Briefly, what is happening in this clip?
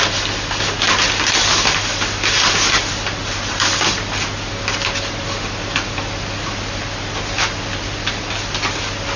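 Thin plastic vacuum-sealer bag crinkling and crackling in irregular bursts as it is handled and filled by hand, over a steady low hum.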